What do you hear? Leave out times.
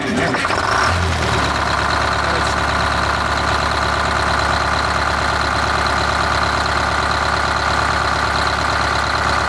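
A Detroit Diesel engine is jump-started by shorting a GM starter's solenoid trigger wire to the positive battery post with a screwdriver. A few sharp clicks sound as the terminals are bridged.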